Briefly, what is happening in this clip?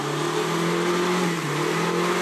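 Suzuki Grand Vitara's engine revving hard as it churns through deep mud with its wheels spinning.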